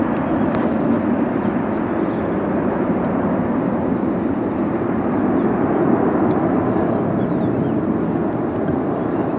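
Boeing 747's four jet engines at takeoff power as the airliner climbs away, a steady rumble that fades a little near the end.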